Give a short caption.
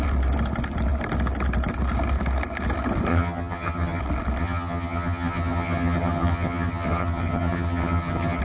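Mountain bike ride recorded on an action camera: a steady low rumble of wind buffeting the microphone, mixed with the rush of tyres rolling through long grass and the rattle of the moving bike.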